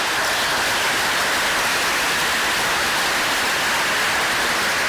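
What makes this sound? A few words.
applause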